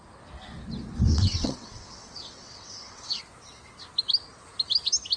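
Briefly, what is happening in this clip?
European goldfinch singing: bouts of rapid, high twittering notes and trills.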